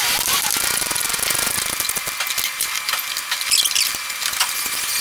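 Hands and a tool working a spark plug into the engine: scattered small clicks and taps, with a sharper click about two and a half seconds in.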